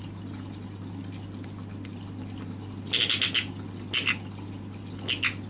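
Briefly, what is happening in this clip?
Two-month-old Senegal parrot chick giving short begging calls as it is hand-fed formula from a pipette.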